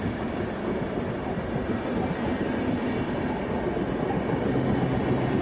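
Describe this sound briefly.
SBB double-deck intercity train pulling out of the station.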